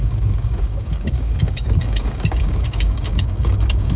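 Steady low rumble of a car's cabin as it rolls slowly in the rain, with scattered light ticks of raindrops hitting the windshield.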